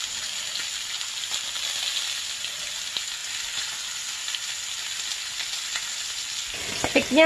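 T-bone steak sizzling steadily on a hot ribbed grill pan, with light crackles, as its fat edge is held upright against the surface to render the fat.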